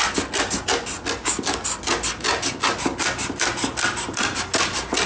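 Cardboard-cutting scissors snipping through a cardboard box in a steady series of short, crisp cuts, about four a second.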